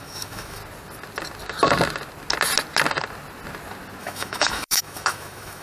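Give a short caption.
Handling of a wooden test stick and torn foam board.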